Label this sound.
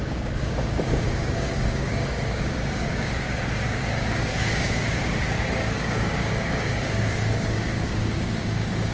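vehicle engine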